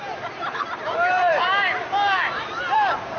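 A few short shouted calls from voices, in quick succession between about a half and two and a half seconds in, fainter than the nearby cheering.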